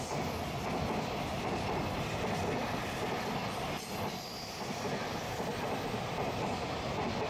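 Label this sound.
freight train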